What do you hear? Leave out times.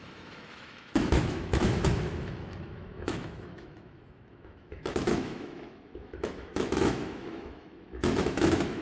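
Aerial fireworks shells bursting overhead: a few scattered bangs, each trailing off.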